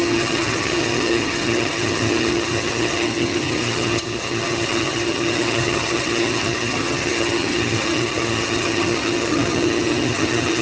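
Electric kitchen blender running steadily at full speed, blending coconut with spring water into coconut milk; a steady motor hum under a loud whirring noise, with one brief click about four seconds in.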